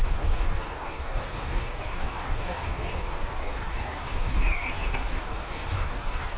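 Wind buffeting the microphone in uneven gusts, with one short bird chirp a little after halfway.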